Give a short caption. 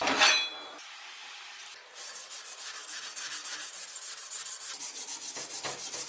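A steel butcher's axe head being rinsed and scrubbed in a stainless steel sink to wash off rust remover. Tap water runs and a steel wool pad rubs on the blade.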